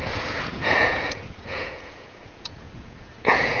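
A person breathing hard close to the microphone, out of breath after exertion: a few soft breaths in the first half, then near quiet with a single small click.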